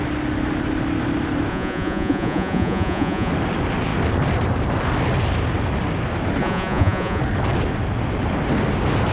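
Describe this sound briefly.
Yamaha XT250's single-cylinder engine running on the move, buried under heavy wind rush on the microphone.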